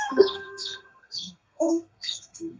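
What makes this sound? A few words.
bird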